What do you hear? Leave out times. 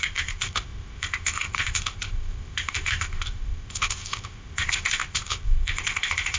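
Typing on a VicTsing PC320A tenkeyless mechanical keyboard with clicky Outemu Blue switches and PBT keycaps: quick runs of sharp key clicks with short pauses between them.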